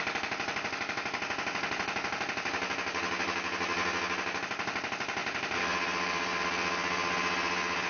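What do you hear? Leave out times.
Solid-state Tesla coil firing.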